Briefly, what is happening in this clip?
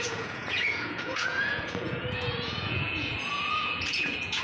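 A flock of budgerigars chirping and warbling, with a few brief wing flutters.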